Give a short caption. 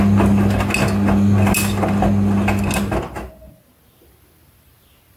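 Front-loading washing machine agitating a load: the motor hums steadily while wet clothes tumble in the drum, with frequent irregular knocks and clicks.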